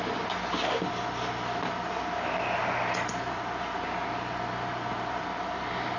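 Steady computer hum with a few scattered mouse clicks as menus are opened.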